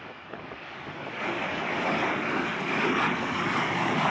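B-1B bomber's four afterburning GE F101 turbofan engines on takeoff: a steady jet roar growing louder, with a clear step up about one and a half seconds in.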